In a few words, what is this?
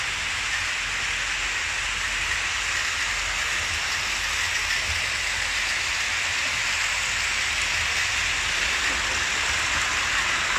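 model train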